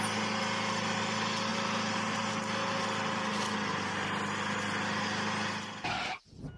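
Small motor of a DIY mini tractor running steadily with an even hum, cutting off about six seconds in.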